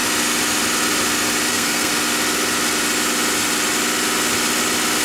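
DeLorean DMC-12's PRV V6 engine idling steadily, heard up close in the open engine bay as it warms up.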